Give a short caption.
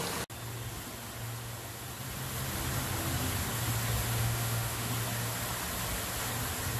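Canal fountain jets spraying and splashing into the water, a steady rushing hiss, over a low rumble that comes and goes.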